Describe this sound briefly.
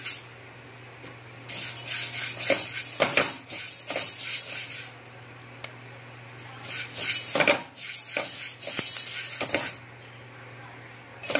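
Flax seeds being stirred and scraped around a metal pot with a spatula while they dry-roast, in several spells of rustling and scraping with short pauses between. A steady low hum runs underneath.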